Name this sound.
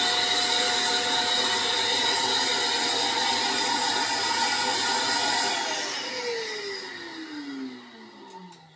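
vacuum cleaner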